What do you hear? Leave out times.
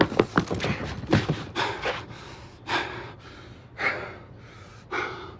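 A wounded man's hard, gasping breathing.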